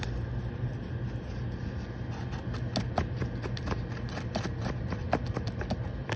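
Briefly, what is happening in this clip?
Light scraping, tapping and clicking as a painted clay piece and a sheet of card are handled on a table, over a steady low hum.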